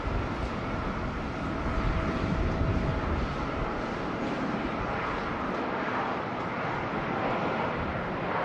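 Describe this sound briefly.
Japan Airlines Airbus A350 jet airliner at takeoff power during its takeoff roll and lift-off: a steady jet rush with a high whine. Strong wind buffets the microphone in irregular low rumbles.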